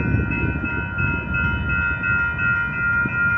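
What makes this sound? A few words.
crossing bell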